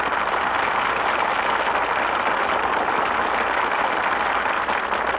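Studio audience applauding steadily, heard on a 1940s radio broadcast recording.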